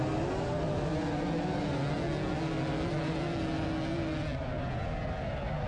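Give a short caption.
Small motocross bike engine revving hard from a standing start, its pitch climbing and dropping again and again through gear changes, with other racing motorcycles close by.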